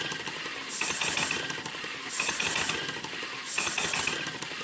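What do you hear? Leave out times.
Chiltern miniature steam engine running in surges.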